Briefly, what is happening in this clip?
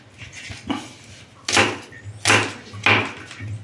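A kitchen knife slicing through a raw red onion held in the hand.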